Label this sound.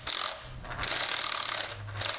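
impact driver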